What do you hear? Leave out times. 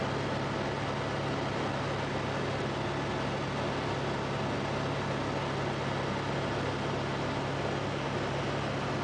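Helicopter cabin noise in flight: a steady, unbroken engine and rotor drone over a rush of air, with a faint steady high whine.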